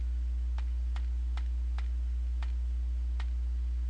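A steady low hum with faint, sharp ticks spaced unevenly, roughly two a second.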